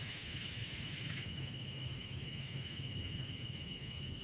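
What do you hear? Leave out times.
Steady night chorus of insects such as crickets, a continuous high-pitched trill with a fainter steady tone below it.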